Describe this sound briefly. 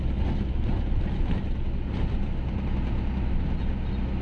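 Truck engine running steadily under way, heard from inside the cab as a strong low drone.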